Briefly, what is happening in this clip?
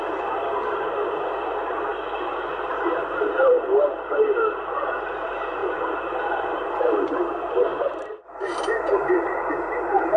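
Yaesu FT-450 transceiver receiving the 27 MHz CB band in AM through its speaker.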